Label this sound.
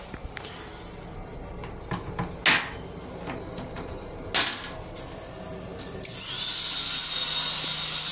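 toilet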